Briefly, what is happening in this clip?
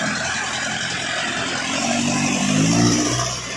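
Diesel engine of a heavily loaded Hino Dutro cargo truck pulling uphill.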